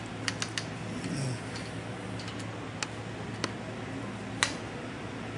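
A hand wrench tightening the steel thrust screws of a Weld+Ends pipeline coupling, making a handful of sharp, irregular metal clicks over a steady low hum. The screws are being run up in turn to squeeze the seals against the pipe.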